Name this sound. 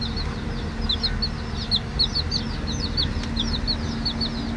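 chick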